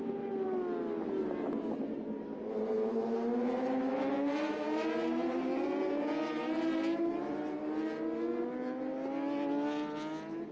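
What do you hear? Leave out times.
A pack of superbike engines revving hard and accelerating up through the gears, many overlapping pitches rising and dropping at each shift.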